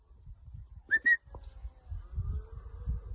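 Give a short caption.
Two quick whistle blasts, each rising slightly in pitch, from a handler signalling a pointer dog working a field in training. A low, uneven rumble runs underneath after them.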